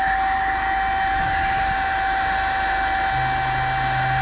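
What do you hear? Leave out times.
Electric high-pressure inflation pump running steadily while it inflates an inflatable boat's tube through its hose.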